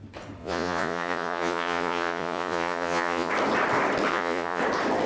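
Audience applauding, a dense run of many hands clapping that starts suddenly under half a second in and holds steady.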